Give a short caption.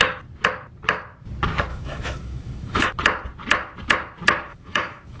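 Chef's knife chopping button and king oyster mushrooms on a wooden cutting board.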